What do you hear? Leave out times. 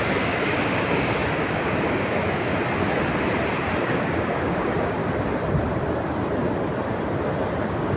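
Insects chirring in a high, even pulse.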